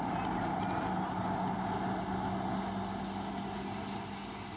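Heavy diesel truck's engine running slowly at low revs as the truck creeps past, a steady hum that fades about three seconds in as it moves on.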